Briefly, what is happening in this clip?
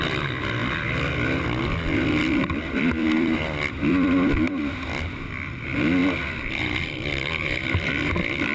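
A 450-class motocross bike's engine, heard up close from a camera mounted on the bike, revving hard and repeatedly rising and falling in pitch as the rider works the throttle and gears.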